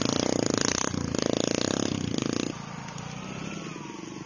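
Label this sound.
motorcycle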